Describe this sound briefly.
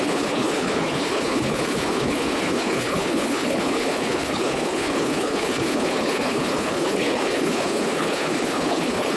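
A river's steady rushing flow of water.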